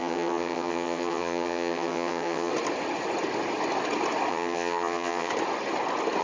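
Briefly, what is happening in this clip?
Empty coal hoppers of a large-scale model train rolling past, their wheels making a steady, rapid clickety-clack over the rail joints with a rattle from the empty cars.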